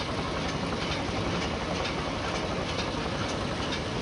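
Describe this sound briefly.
Lely Welger RPC 445 Tornado round baler-wrapper running on the spot, a steady mechanical din.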